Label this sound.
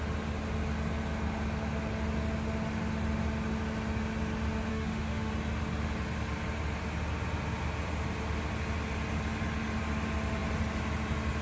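excavator engine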